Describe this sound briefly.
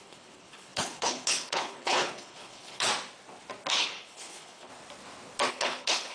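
A small hammer tapping on the aluminium bottom bar of a roller blind: irregular sharp metallic knocks, some in quick runs of three or four.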